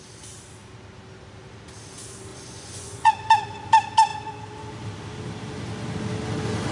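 An approaching train grows steadily louder. About three seconds in, a horn gives four short toots in two quick pairs, a friendly greeting from the driver.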